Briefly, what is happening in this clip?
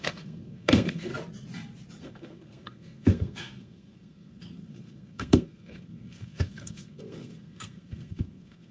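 Screwdriver clicking and scraping against the butt end of an old wooden rifle stock.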